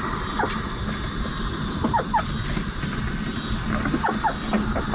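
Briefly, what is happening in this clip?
Backyard hens clucking softly: short, scattered clucks, a few at a time, over a steady high insect chirring.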